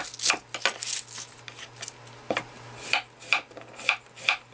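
Chef's knife chopping cabbage and then slicing a raw potato into rounds on a wooden cutting board: quick knocks of the blade on the board, settling into a steady beat of about two a second in the second half.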